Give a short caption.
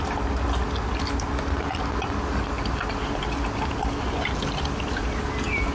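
Boxer dog licking up and chewing small pieces of watermelon from a wooden deck: faint wet mouth smacks.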